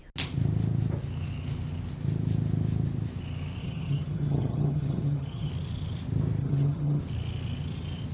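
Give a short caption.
Domestic tabby cat purring while being scratched on the head.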